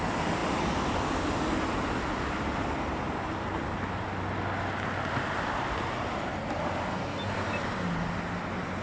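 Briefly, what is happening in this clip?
Road traffic at an intersection.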